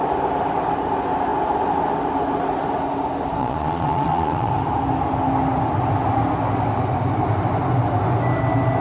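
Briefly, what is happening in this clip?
Siemens C651 metro train running at speed through a tunnel: a steady rumble of wheels and running gear.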